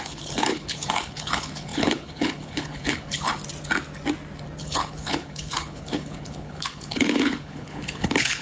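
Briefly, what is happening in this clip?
Hard ice being bitten and chewed.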